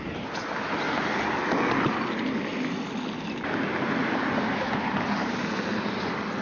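Road traffic passing, a steady rush of vehicle noise.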